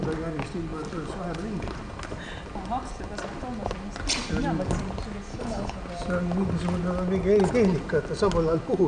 Tallinna Linnahall - inside on stage
tallinn, inside linnahall, on stage with the architect.